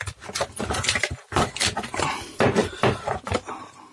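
Hard plastic and metal parts of a cordless drill's motor and gearbox clicking and knocking irregularly as they are handled and separated by hand.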